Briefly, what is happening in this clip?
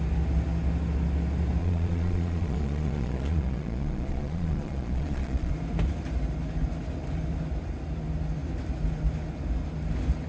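Scania L94UB single-deck bus's diesel engine heard from inside the bus on the move.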